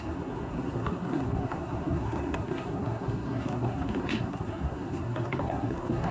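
A steel ladle stirring sattu sharbat with ice cubes in a metal pot: the liquid sloshes steadily, and the ice and ladle click against the sides now and then, most sharply about halfway through.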